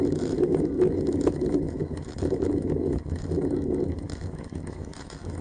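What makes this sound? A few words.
wind noise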